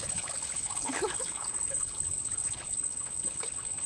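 Water trickling and dripping back into the river from a freshly hauled cast net, held up heavy with fish.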